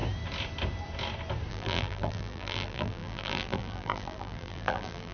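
Hand socket ratchet clicking in short, uneven strokes as a sway bar fastener on the suspension is worked loose, with light metal clinks.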